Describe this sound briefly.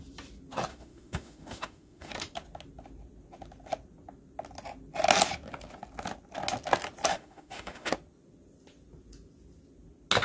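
A plastic blister pack on a cardboard card being handled and pried open: irregular crinkling, crackling and tearing.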